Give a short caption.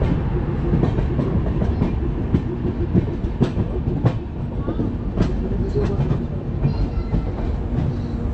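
Wheels of a moving passenger train's coach running over rail joints and points. A steady rumble is broken by sharp, unevenly spaced clicks and clacks, heard through an open coach door.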